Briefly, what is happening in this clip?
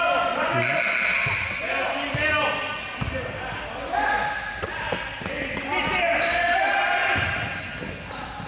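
Basketball game in a large gym: a ball bouncing on the hardwood floor amid players' and onlookers' voices, echoing in the hall.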